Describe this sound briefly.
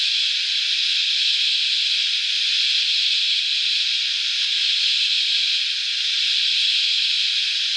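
A dense chorus of cicadas: a loud, steady, high-pitched drone that holds unbroken throughout.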